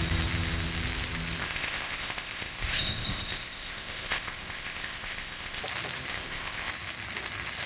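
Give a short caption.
Meat frying in a pan of hot oil: a steady sizzle with scattered crackling pops throughout.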